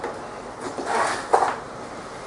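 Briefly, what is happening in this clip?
Light handling knocks and a short scuff as a power cord is worked into a wooden cabinet to plug it in.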